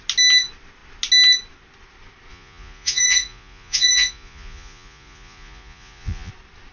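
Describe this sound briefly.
Tefal dehumidifier's control-panel beeper giving eight short, high beeps at irregular intervals as its touch buttons are pressed. A single dull knock comes just before the last beep.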